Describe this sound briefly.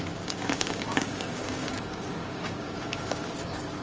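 Silicone spatula and wire whisk clicking and scraping against a glass measuring jug as meringue is mixed into cake batter.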